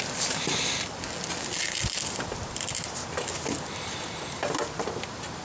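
Scattered light clicks and knocks of metal parts, with a brief scrape about two seconds in, as a motorcycle's rear wheel and sprocket are handled into place in the swingarm under the loose drive chain.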